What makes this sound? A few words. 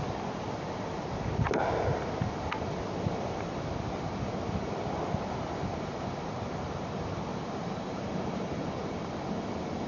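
ambient noise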